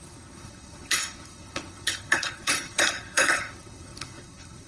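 Metal spoon clinking and scraping against a ceramic plate while scooping rice: about eight sharp, ringing clinks in quick succession, starting about a second in and stopping a little past halfway.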